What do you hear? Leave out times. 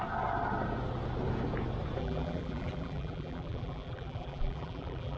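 Subaru Forester's flat-four engine running steadily as the car drives along a loose dirt track, with the rumble of tyres on the ground.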